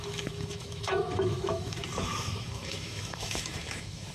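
Scattered sharp metallic clicks and clinks, about half a dozen, as a clutch pressure plate is handled and turned against the flywheel, metal knocking on metal.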